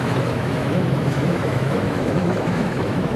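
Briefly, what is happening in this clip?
Racing personal watercraft (jet skis) running out on the course, several engine notes rising and falling in pitch as they race. Wind buffets the microphone over the wash of the waves.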